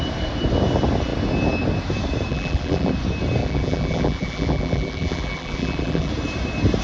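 New York City subway train running in the tunnel: a steady low rumble with irregular wheel clatter and a louder clack near the end.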